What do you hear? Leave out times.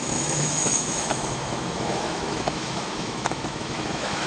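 Steady workshop background noise with a few faint clicks, as a paintless-dent-repair glue-pull mini lifter is squeezed on a glue tab.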